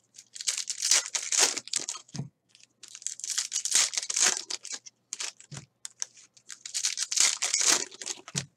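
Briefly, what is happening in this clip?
Foil packs of 2013 Select baseball cards torn open one after another.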